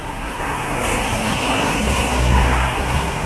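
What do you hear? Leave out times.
A car passing close by on a wet road, its tyres hissing on the wet asphalt.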